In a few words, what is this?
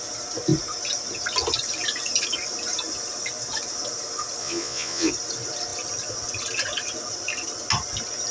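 water tap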